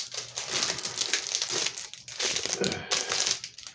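Plastic packaging crinkling and rustling as a bagged graded comic book is handled, with a few light knocks.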